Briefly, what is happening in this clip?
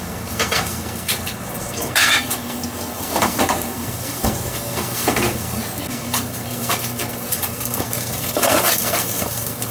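Metal frying pans and a utensil clanking and knocking on a gas range while pasta is cooked, over a steady low hum. The clanks come irregularly.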